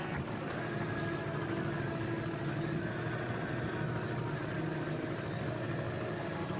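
A boat engine running steadily at an even pitch.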